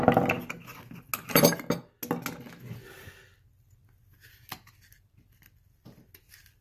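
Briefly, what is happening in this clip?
Bench chisel chopping and paring a shallow mortise in pine.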